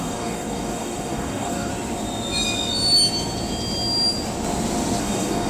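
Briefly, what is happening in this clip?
Shinano Railway SR1 series electric train standing at the platform with its onboard equipment running: a steady hum and rush.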